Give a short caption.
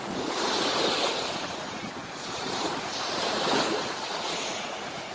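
Small sea waves breaking and washing up a pebble beach.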